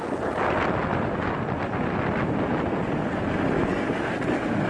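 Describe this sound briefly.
Plastic snow sled sliding down a groomed snow slope.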